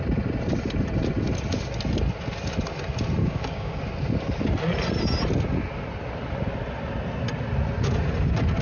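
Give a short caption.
Street traffic: vehicle engines running and passing in a steady low rumble.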